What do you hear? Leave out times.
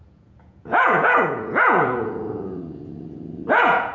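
Australian Shepherd puppy barking at its own reflection in a mirror: about ten sharp barks, singly and in quick pairs, with long low growls between them.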